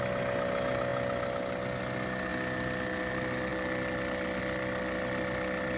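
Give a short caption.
Off-road 4x4 engine idling steadily, with a steady whine held over it.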